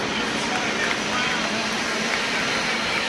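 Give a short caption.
A field of NASCAR stock cars with V8 engines runs at low, steady speed in a line behind the pace car.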